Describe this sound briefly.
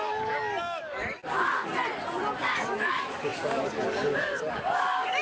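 Many voices of a football sideline crowd shouting and calling over one another.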